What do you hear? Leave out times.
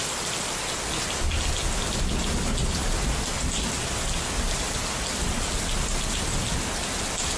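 Steady heavy rain falling.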